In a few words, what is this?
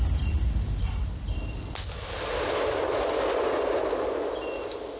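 gunshot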